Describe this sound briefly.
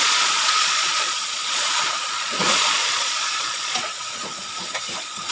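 Sweet potato leaves sizzling in a hot wok as they are stir-fried, a steady frying hiss with short scrapes and knocks of a wooden spatula against the pan.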